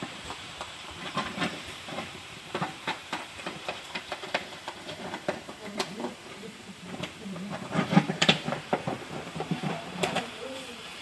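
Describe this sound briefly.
Clear plastic jar and its screw lid being handled on a concrete slab: scattered light clicks and knocks.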